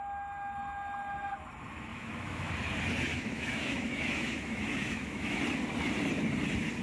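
Trenitalia regional express train passing through the station. Its horn sounds one steady blast that cuts off about one and a half seconds in, then the coaches rush past with a loud, regular clatter of wheels about twice a second.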